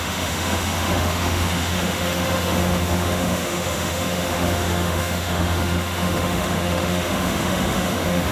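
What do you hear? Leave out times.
Kubota DC-105X combine harvester's diesel engine running steadily, a deep even hum under a broad mechanical rush of machinery noise.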